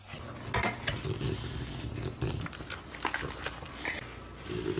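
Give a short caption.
French bulldog with a slice of pizza in its mouth.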